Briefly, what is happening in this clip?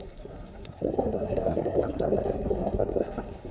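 Scuba regulator breathing, heard underwater.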